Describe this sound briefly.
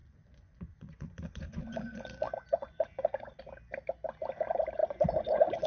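Water poured from a small plastic potion vial into a plastic toy cauldron (Magic Mixies), a steady splashing gurgle.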